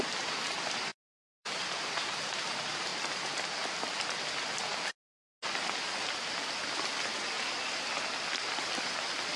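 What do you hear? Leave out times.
Steady rain falling on forest leaves, an even hiss with scattered drip ticks.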